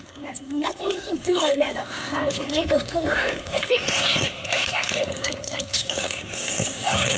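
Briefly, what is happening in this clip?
Children's voices in the background, talking and calling out quietly, with a few short clicks and knocks mixed in.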